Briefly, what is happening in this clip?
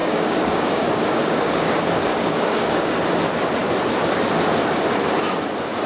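Engine of a Class M10A (WDM3D) diesel-electric locomotive running close by: steady, loud engine noise with a strong high hiss over it.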